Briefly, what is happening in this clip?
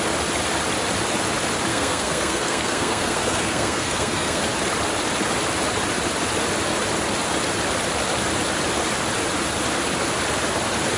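Mountain river water rushing over rocks, a steady, unbroken flowing sound.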